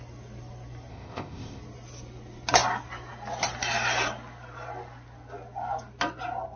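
A spoon knocks against a saucepan and stirs the brine inside it. There are two sharp knocks about two and a half and three and a half seconds in, then a short scrape, and a few lighter taps near the end.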